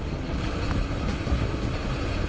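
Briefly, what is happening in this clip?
Mountain bike rolling over a rough dirt trail: a loud, steady rumble of tyres and riding noise with scattered rattling clicks.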